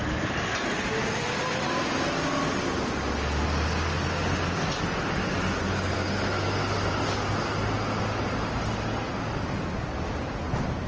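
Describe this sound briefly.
Large flat griddle sizzling steadily under a spread of shredded cabbage and eggs.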